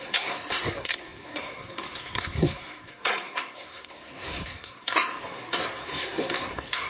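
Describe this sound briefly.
Steel tie wire scraping and clicking against rebar, with pliers clinking on the bars and wire as a rebar tie is wrapped, twisted and snapped tight. Many sharp metallic clicks and clinks in quick runs, with a few short pauses.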